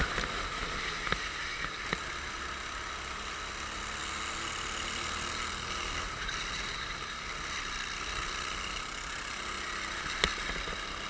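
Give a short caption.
Racing kart engine heard from on board at race pace, running continuously. Its pitch rises again and again as it accelerates out of the corners.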